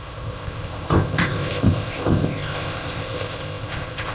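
A wooden spoon stirring and scraping a thick flour-and-oil mixture as it fries in an aluminium pot, over a low sizzle. The spoon knocks against the pot about four times in quick succession.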